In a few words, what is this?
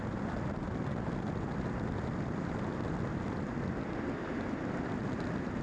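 wind noise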